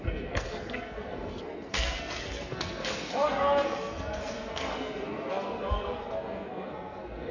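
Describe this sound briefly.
Steel training longswords clashing in a sparring exchange.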